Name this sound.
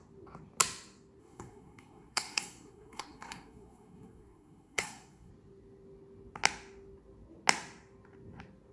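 screwdriver bits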